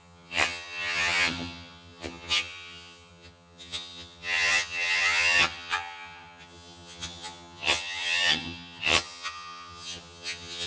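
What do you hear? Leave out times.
Cordless drill-driver on a socket extension running bolts into an automatic transmission's bell housing in a series of short bursts, each rising in pitch as the motor spins up.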